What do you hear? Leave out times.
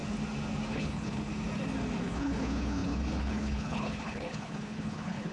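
Road traffic noise heard from inside a car cabin.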